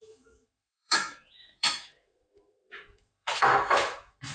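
Dishes and cutlery being handled: several separate sharp knocks and clinks, the loudest a quick cluster a little under three and a half seconds in.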